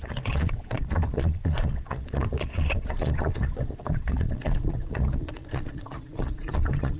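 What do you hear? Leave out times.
Malibu kayak on the water: water slapping against the hull, with frequent irregular knocks and clicks.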